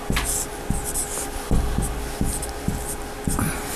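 Marker pen writing on a whiteboard: a quick, irregular series of short strokes and taps of the tip against the board as the words are written out.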